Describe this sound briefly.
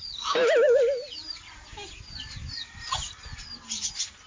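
Young chickens peeping over and over, short high falling chirps.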